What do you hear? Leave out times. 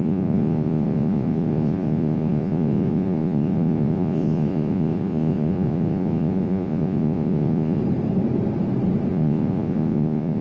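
Cabin noise of an airliner in flight, heard from inside the cabin: a steady, even, low rumble that does not change.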